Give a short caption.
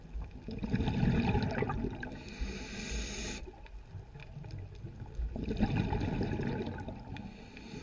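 Scuba diver breathing through a regulator underwater: about five breaths, each a burst of hissing and bubbling exhaust gurgle, with quieter gaps between them.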